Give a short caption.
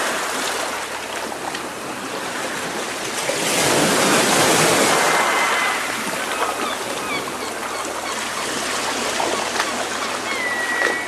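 Choppy sea waves washing and splashing.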